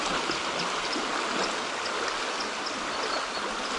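Fast-flowing river rushing over a shallow riffle: a steady wash of water, the river running high and very strong.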